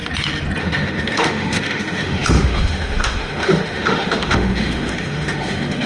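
Irregular metallic clicks and knocks of a hand tool working the gear-change lever bolt loose on a motorcycle engine, with the sharpest knock about two and a half seconds in.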